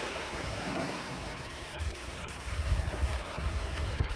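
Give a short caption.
Small waves on a calm sea breaking and washing up a sandy shore.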